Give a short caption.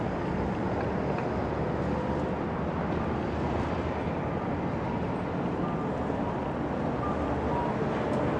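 Steady low rumble of city road traffic, with cars and trucks on the street and on the elevated expressway overhead.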